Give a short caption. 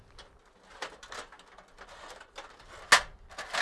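Lightweight sheet-metal tent stove being taken apart by hand: the lid and parts clink, knock and scrape in many sharp metallic clicks.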